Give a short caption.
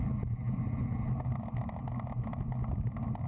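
Wind rushing over a moving action camera's microphone, with tyre and road noise from riding in a bunch of racing road bikes: a loud, steady, deep rumble that does not let up.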